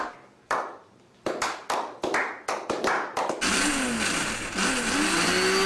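Hands clapping in a slow clap: single claps about half a second apart, speeding up to quick claps. About three and a half seconds in, an electric countertop blender starts, pulsed to chop garlic with salt for toum. Its motor whine rises, drops briefly and rises again to a steady pitch.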